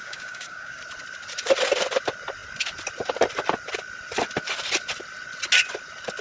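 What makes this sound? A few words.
hand saw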